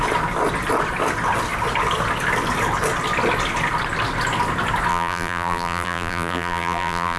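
Serrated knife slicing lengthwise through a 7 Pot Douglah chili pod on a plastic cutting board: faint, irregular wet crackles and small clicks, a few louder ones about half a second in.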